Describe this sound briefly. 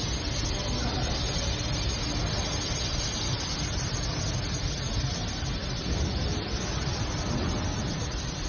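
CNC fiber laser cutter cutting 3 mm carbon steel sheet.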